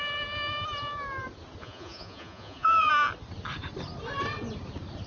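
A woman's long, high cry of mock pain while a baby macaque bites her arm, held and then falling away about one and a half seconds in. A short rising cry follows about three seconds in, then a little laughter.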